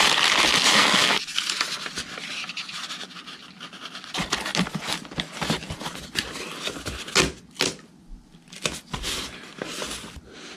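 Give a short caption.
Brown packing paper crinkling as it is crumpled and stuffed into a cardboard box around a fishing reel, in two long stretches. Before them come a few sharp knocks, and after them lighter rustles and clicks as the box is handled.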